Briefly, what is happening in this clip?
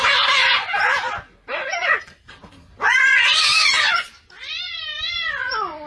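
Cats fighting: two harsh screeching spats.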